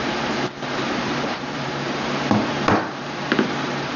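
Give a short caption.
Stitching groover scraping a stitch channel along the edge of vegetable-tanned cowhide, a soft, steady scratching over a low room hum.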